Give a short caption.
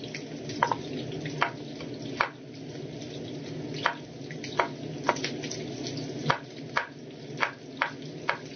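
Chinese cleaver chopping garlic cloves on a wooden cutting board: irregular sharp knocks, often in quick runs, over a steady hiss.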